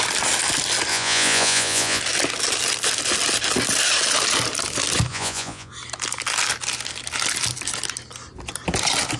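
Crinkling of foil-wrapped 2024 Topps Series One baseball card packs being handled and lifted out of their cardboard hobby box, coming and going, with quieter moments about five and a half seconds in and again near nine.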